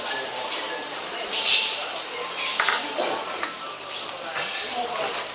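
Tableware clinking: short, scattered clicks of dishes and cutlery against the steady clatter and chatter of a busy eating place.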